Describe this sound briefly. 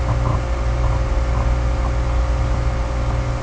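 Steady electrical hum and hiss of the recording setup, with several steady tones running through it and faint clicks scattered now and then.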